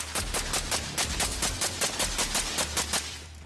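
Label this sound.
rifle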